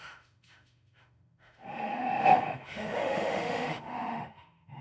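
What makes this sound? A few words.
dog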